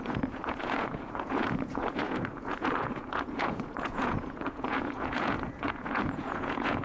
Punnetts Town, UK - Lizzie and Betty (cows) eating from bucket
Early morning feed for two cows (Lizzie and Betty) in farm building bottom yard. Concentrating on the mother Lizzie with Betty eating from another bowl. Good squeaks from tongue trying to get the very last food! Tascam DR-05 internal microphones.